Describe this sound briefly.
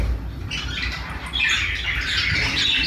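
Pacific parrotlet chattering in raspy bouts of chirps and squawks, with a few sharp clicks mixed in.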